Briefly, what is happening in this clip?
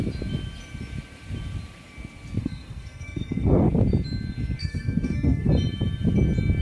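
Wind chimes ringing in the breeze, many clear high tones struck at random and left to ring on, overlapping. Underneath, gusty wind rumbles on the microphone.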